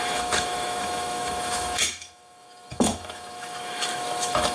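Small clicks and taps of hand tools and fingers working the plastic frame of an induction cooktop's copper coil, with one sharp snap about two seconds in. After the snap the sound drops out completely for under a second, over a faint steady hum.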